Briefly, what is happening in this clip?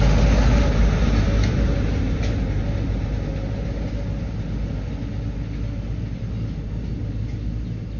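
A motor vehicle passes by.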